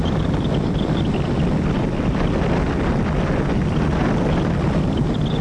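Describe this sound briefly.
Wind rushing over the microphone: a loud, steady rumble.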